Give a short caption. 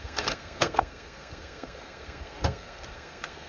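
Stones knocking and clacking against one another as rocks are set by hand into a dry-stone wall: a dozen or so sharp, irregular knocks.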